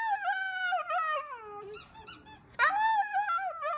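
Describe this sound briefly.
A husky's howling 'singing'.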